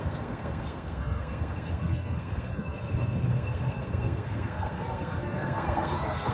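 Steady low rumble of street traffic, with several short, high-pitched chirps over it, the loudest about two and two and a half seconds in.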